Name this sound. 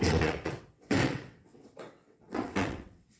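washing machine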